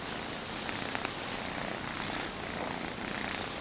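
A kitten purring steadily while drowsing.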